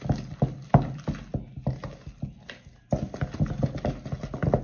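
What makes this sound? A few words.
spatula and bowl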